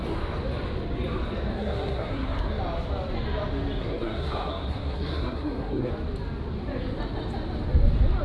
Beigan Airport, Taiwan - At the airport
At the airport, Baggage claim area